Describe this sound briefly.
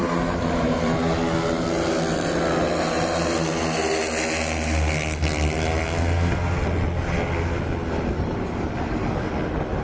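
Speedway motorcycles racing around the dirt track, their single-cylinder engines rising and falling in pitch in waves as the riders go through the bends and down the straights.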